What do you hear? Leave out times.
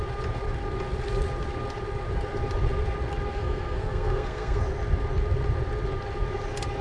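Electric bike's motor whining at a steady pitch while riding at constant speed, over a low rumble of wind on the microphone.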